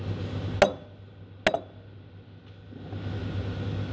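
Ceramic latte cup set down on a wooden table: two sharp clinks a little under a second apart. A steady low hum runs underneath, and the background noise grows louder about three seconds in.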